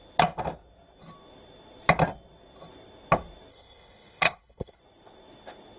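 Heavy old steel bearings knocked and set down on a steel plate on a metal workbench, making about five metallic clunks spread over four seconds, some in quick pairs.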